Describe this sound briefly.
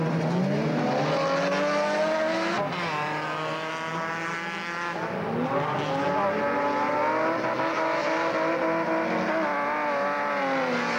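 Rallycross racing cars with their engines revving hard. The pitch climbs through each gear and drops sharply at each shift, over and over, with several engines overlapping.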